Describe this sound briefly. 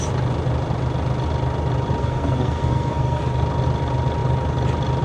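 Nissan Diesel 7E city bus's diesel engine running with a steady low hum, heard from inside the cabin at floor level, with a faint steady whine above it.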